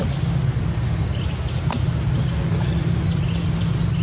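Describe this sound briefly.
Steady high-pitched insect chorus.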